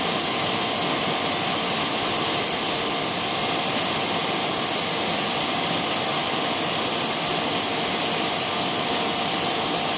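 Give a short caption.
Tongda TDW 350D extrusion blow moulding machine running: a loud, steady mechanical drone with a strong high hiss and a few steady hum tones.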